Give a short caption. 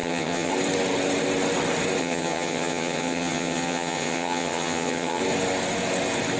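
Steady hum made of several held tones, with a few faint brief sounds over it.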